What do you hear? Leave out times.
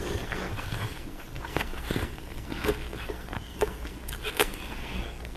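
Irregular soft clicks and crunches of a wooden fork tossing lettuce and dressing in a clear plastic salad bowl, with close chewing sounds.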